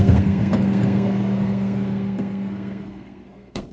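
A knock right at the start, then a steady low hum that fades away over about three seconds, and a short click near the end.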